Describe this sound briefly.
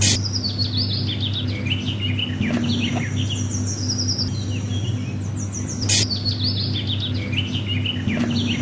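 Birdsong ambience.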